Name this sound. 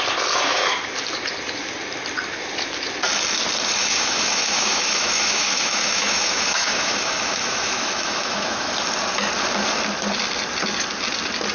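noodle slurping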